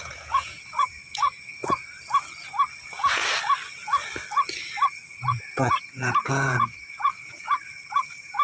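Watercock call: a short note repeated steadily about twice a second, with a faint steady high insect-like tone behind it. Brief low voices and a few clicks come in around the middle.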